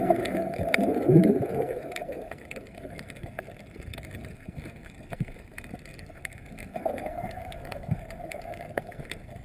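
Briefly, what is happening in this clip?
Underwater sound through a GoPro's waterproof housing.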